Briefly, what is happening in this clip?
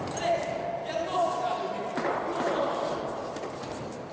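Voices shouting and calling out in an echoing sports hall during a boxing bout, with occasional thuds.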